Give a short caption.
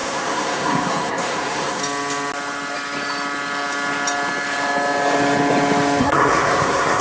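Compressed-air spray gun hissing as it sprays finish, the hiss cutting out briefly a few times as the trigger is released.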